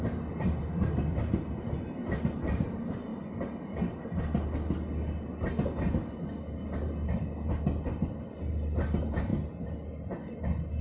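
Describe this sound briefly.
Express train's passenger coaches running through a station at full speed without stopping.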